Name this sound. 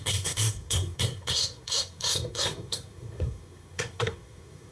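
ice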